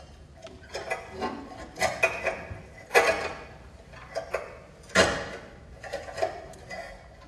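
Irregular knocks and clacks of objects handled on a table, some with a short ring; the loudest come about three and five seconds in.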